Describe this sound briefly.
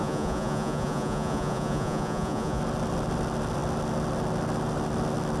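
Homebuilt paratrike's motorcycle engine and propeller running in flight.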